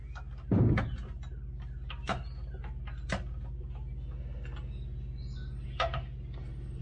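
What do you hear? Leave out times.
Metal tools and bolts knocking against the truck's transmission and frame as the transmission is being bolted up: a handful of sharp, separate knocks.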